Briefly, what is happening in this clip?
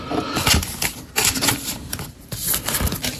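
Pokémon trading cards being handled and gathered up on a desk: soft sliding and scraping with a few sharp clicks scattered through.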